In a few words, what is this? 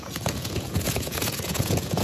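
packaging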